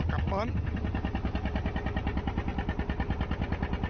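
A small wooden boat's engine running under way with a steady, rapid chugging beat.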